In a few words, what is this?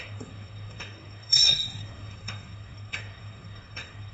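clock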